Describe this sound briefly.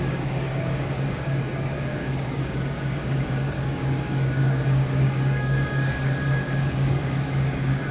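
Mazak Nexus 510C CNC vertical machining center, powered up and standing at idle: a steady low hum with fainter, higher steady whines over a constant machine noise.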